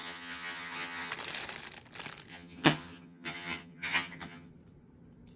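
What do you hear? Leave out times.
Cardboard packaging of a CPU cooler being handled and opened: scattered knocks, scrapes and rustles.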